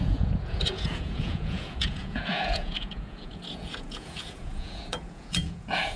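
Scattered light clicks and taps of metal engine parts being handled and fitted by hand at the base of a tractor cylinder, with one sharper click about five and a half seconds in.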